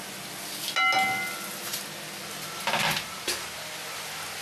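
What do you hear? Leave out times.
Kitchen clatter of metal pots and utensils.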